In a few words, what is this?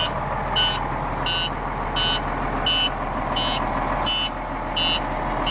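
truck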